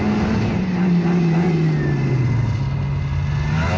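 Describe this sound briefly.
Polaris snowmobile engine running under load as the sled climbs, its pitch rising and falling again and again as the throttle is opened and eased off.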